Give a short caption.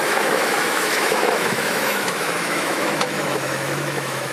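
Off-road 4x4 engine revving up and down under load as the vehicle works over rough ground, its pitch repeatedly rising and falling.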